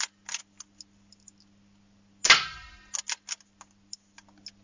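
A single shot from a Pallas BA-15 semi-automatic rifle in .22LR, firing Remington Golden Bullet ammunition, about two and a half seconds in, with a short ringing tail. Small sharp metallic clicks come before and after it.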